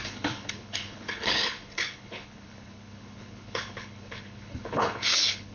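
A pet dog making a string of short, breathy noises and small clicks, the loudest a pair of bursts near the end.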